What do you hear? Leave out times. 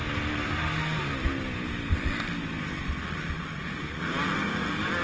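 Motocross bike engine heard from on board, revving up and down in pitch as the rider accelerates, shifts and rolls off through corners, with low thumps and wind buffeting the microphone.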